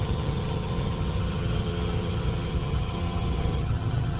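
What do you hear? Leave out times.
Yamaha Tracer 900's three-cylinder engine heard from on board while riding uphill.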